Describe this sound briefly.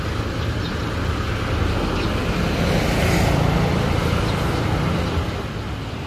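Road traffic.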